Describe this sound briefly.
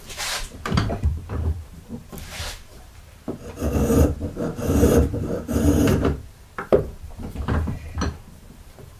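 A small brass Lie-Nielsen spokeshave taking repeated short cutting strokes across an oak mallet, a scraping of steel on wood with brief pauses between strokes.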